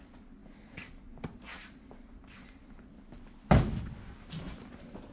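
Scattered light knocks and clicks, then a single loud bang about three and a half seconds in that dies away over about half a second.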